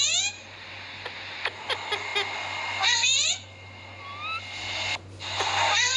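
Green ring-necked parakeet screeching in three loud bursts about three seconds apart. Each burst is a rapid run of shrill, quickly repeated notes lasting about half a second.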